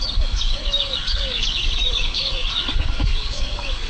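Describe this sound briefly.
Spring dawn chorus of many small birds chirping and trilling high up.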